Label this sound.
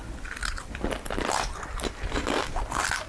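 chip chewing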